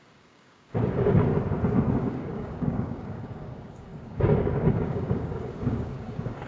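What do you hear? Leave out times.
Steady rain with a long peal of thunder.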